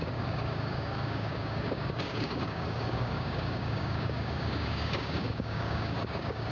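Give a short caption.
Auto-rickshaw engine running steadily at cruising speed, with road and wind noise, heard from the driver's seat in the open cab.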